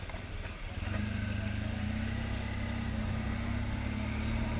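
Motorcycle engine running as the bike rides along, heard from the rider's helmet, with wind and road noise. About half a second in it gets louder and its pitch climbs a little before holding steady.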